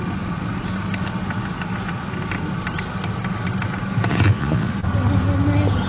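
Steady low outdoor hum with scattered light ticks, then one sharp knock about four seconds in as the camera is picked up and moved.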